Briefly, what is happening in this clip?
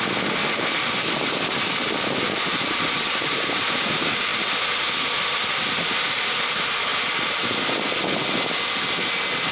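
A burning semi-trailer truck with a fire engine's motor running steadily.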